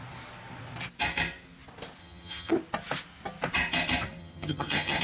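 Metal clinks and knocks of car brake parts and a road wheel being handled by hand during reassembly of a front disc brake: a pair of sharp knocks a little over a second in, then a run of clinks in the second half.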